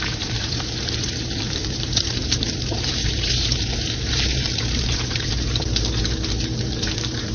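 Hot oil sizzling and crackling steadily in a frying pan as breaded spare ribs finish frying and are lifted out, with a faint steady low hum underneath.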